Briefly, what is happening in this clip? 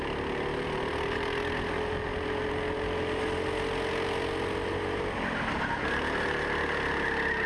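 Go-kart driven flat out on a lap, heard from the seat.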